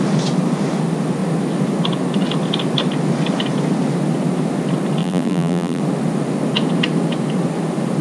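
Light metallic clicks and ticks, in two short clusters and then a few scattered ones, as the clutch hub nut and its washer are turned by hand onto a Sportster's mainshaft. A steady hiss runs underneath.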